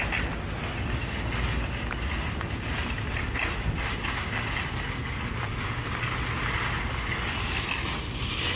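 Metal shopping cart rolling across asphalt: a steady rumble and rattle from its wheels and wire basket, with a few sharper clacks.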